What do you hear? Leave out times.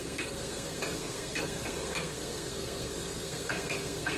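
A hand-held impact tool chipping along the edge of a Takine granite slab: irregular sharp ticks of stone over a steady hum.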